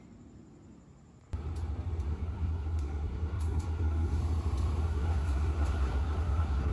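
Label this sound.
locomotive engine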